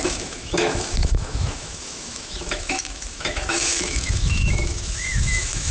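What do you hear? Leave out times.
Aubergine slices sizzling on a hot charcoal grill.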